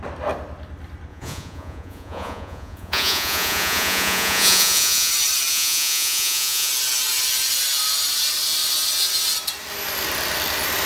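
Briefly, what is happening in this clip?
A handheld electric marble cutter cutting through marble inlay border strips: after a few light clicks of stone pieces being handled.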